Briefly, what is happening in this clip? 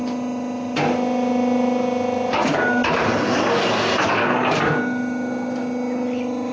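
Rotary fly ash brick press running: a steady machine hum from its motor and hydraulic pump.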